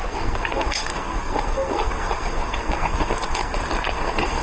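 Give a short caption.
Close-miked chewing of braised chicken giblets and rice.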